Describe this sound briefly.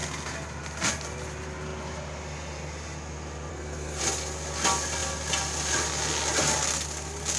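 Kubota KX71-3 mini excavator's diesel engine running steadily under load while its hydraulic flail mulcher head shreds brush and branches, with many sharp cracks and snaps of splintering wood.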